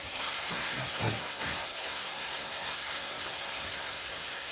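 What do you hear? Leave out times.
Steak sizzling steadily in a hot frying pan as it is worked with tongs.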